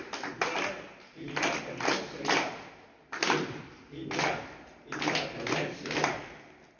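Small crowd applauding after an accordion piece, with voices among the clapping. About a second in, the clapping falls into a slower beat, about once a second.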